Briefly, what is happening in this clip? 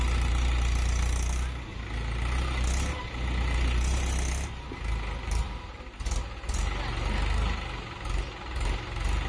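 Mahindra 475 DI tractor's diesel engine running steadily while its hydraulics tip the trailer bed up to dump a load of mud.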